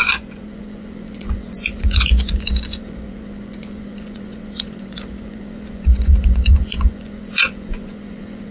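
Typing on a computer keyboard: clusters of keystrokes in short bursts with pauses between, as text is entered into form fields.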